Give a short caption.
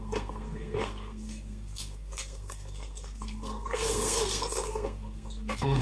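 Close-up mouth sounds of someone eating khanom jeen rice noodles with spicy papaya salad: noodles being slurped in, with chewing, crunching and many short wet clicks.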